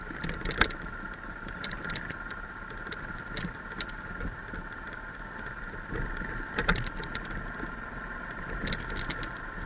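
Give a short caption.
A Yamaha 660 single-cylinder dual-sport motorcycle running along a rough dirt trail, its engine a steady muffled hum. Frequent sharp knocks and rattles come from the bike going over stones and bumps.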